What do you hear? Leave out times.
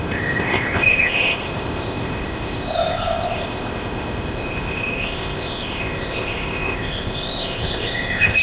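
Birds chirping in the background, with a few sharp clicks and taps.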